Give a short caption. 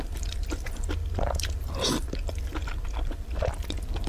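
Close-miked eating: noodles being slurped up and food being chewed, with many irregular wet clicks and smacks of the mouth. A steady low hum runs underneath.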